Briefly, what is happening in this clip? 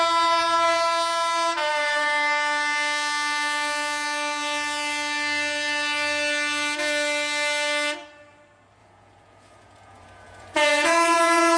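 Class 67 diesel locomotive's two-tone horn.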